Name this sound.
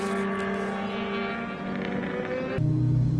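motorcycle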